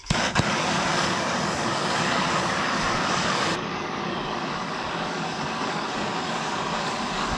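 Hand-held Bernzomatic trigger-start torch on a yellow MAP-Pro gas cylinder, clicking alight about half a second in and then burning with a steady rushing hiss as it heats a copper pipe fitting for silver soldering. The hiss turns a little duller and quieter about four seconds in.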